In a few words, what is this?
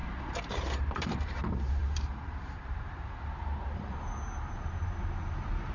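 hand tools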